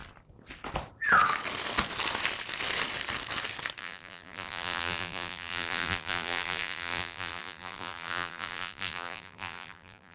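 Clear plastic packaging of a diamond-painting kit crinkling as it is handled, steady and dense from about a second in until about nine and a half seconds in, then a few scattered rustles.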